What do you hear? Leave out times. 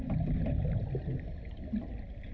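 Muffled underwater sound picked up by a camera in its waterproof housing: water surging and gurgling in uneven swells.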